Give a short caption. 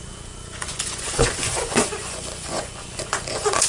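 A hardcover picture book being handled and leafed through: page and paper rustling.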